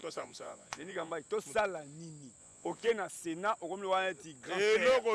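A man talking, over a steady high-pitched chirring of crickets that goes on without a break.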